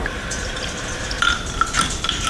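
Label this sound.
spoon in glass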